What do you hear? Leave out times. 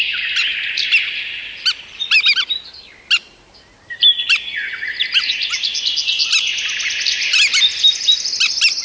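Forest birds singing in bouts of fast, high chirping with short pauses between, and sharp clicks among them.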